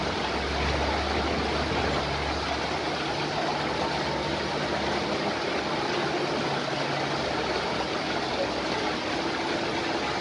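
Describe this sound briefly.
Artificial rock waterfall giving a steady rush and splash of falling water.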